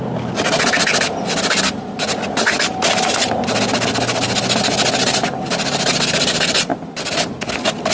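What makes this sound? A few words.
sandpaper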